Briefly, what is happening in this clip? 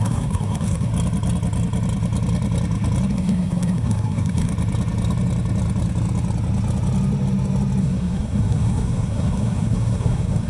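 Twin-turbocharged 1963 Chevy Nova SS drag car's engine running at a loud, steady idle as the car rolls slowly, its note shifting slightly a few times.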